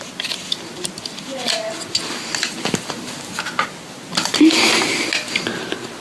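Light plastic clicks and handling noise from a toy car's steering-wheel remote control being handled, with a denser clatter and rustle about four and a half seconds in.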